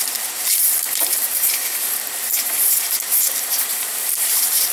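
Irregular light clicks and scrapes of a steel harmonic balancer puller being handled by a gloved hand, its centre forcing screw being fitted and turned against the crankshaft.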